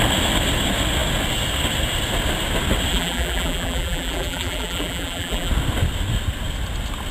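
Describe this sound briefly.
LNER B1 class steam locomotive No. 61306 running light, passing close and pulling away.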